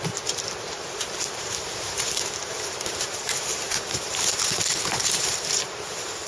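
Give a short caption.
Footsteps on a forest floor of dry twigs, needles and brush.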